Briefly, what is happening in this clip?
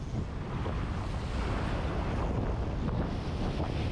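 Strong wind buffeting the microphone in a steady low rumble, with sea surf washing underneath.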